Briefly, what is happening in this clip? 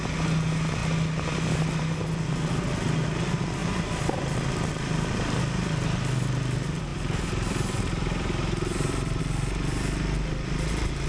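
Husqvarna Svartpilen 401's single-cylinder engine running steadily through its Leo Vince LV-10 exhaust as the motorcycle is ridden.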